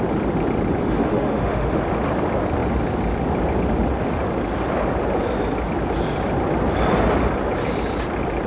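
A vehicle engine idling, a steady low rumble with an even haze of noise.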